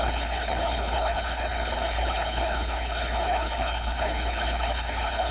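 Weather radio receiver's speaker putting out a steady hiss of static over a low hum, with no clear alert tone or voice standing out.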